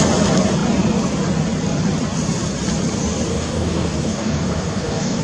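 Steady low rumble with a low hum running through it, even in level throughout.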